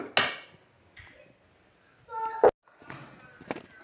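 Mostly quiet, with brief snatches of a voice and a couple of sharp clicks, one a little past halfway and one near the end.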